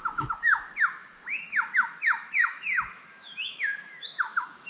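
Superb lyrebird singing: a rapid string of loud downward-sweeping whistles that slows to about three slurred notes a second, then turns to higher, shorter sweeping notes near the end.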